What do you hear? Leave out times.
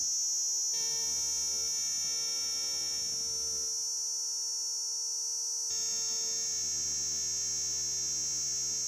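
A cicada singing: a steady, shrill, buzzing drone.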